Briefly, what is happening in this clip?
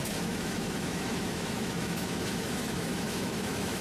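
Steady din of a garment factory floor: many industrial sewing machines running together, with a few faint clicks.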